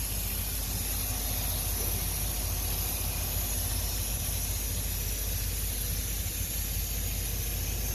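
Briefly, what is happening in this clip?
Steady low rumble of vehicle engines and highway traffic, with a constant high hiss over it.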